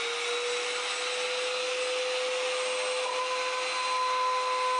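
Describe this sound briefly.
Electric trim router with a dovetail bit running at a steady high whine while routing dovetail slots in the tray's wooden corners.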